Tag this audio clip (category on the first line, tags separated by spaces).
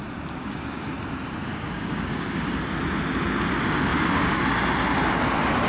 Sound effects > Vehicles
car tampere